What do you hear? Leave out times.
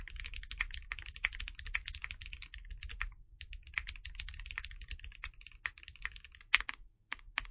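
Fast continuous typing on a Space Apollo 80 mechanical keyboard fitted with lubed and filmed Cherry MX Hyperglide switches, a polycarbonate plate with Poron plate foam, and GMK keycaps.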